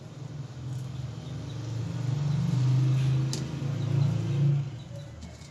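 A low engine-like rumble that swells over a few seconds, loudest in the middle, and dies away shortly before the end.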